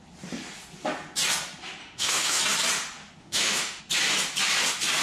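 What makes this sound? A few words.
spray gun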